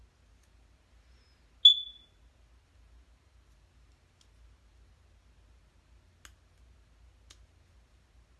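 Fingernails picking at the plastic packaging of a kohl crayon eyeliner: one sharp, high-pitched click that rings briefly about one and a half seconds in, then two faint clicks later.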